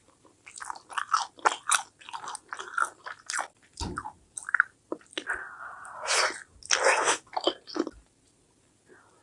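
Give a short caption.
Crunchy biting and chewing of crispy guobaorou (Korean-Chinese fried pork in a crackly potato-starch batter), close to the microphone.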